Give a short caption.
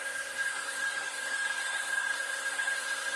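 Colorado Bee Vac bee vacuum running steadily with a whine, sucking bees off the comb through its hose. It slowly grows louder.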